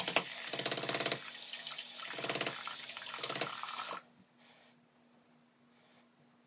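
Bathroom sink tap running while a razor is rinsed under it, with several short bursts of fast rattling. The tap is shut off about three and a half seconds in, leaving a faint steady hum.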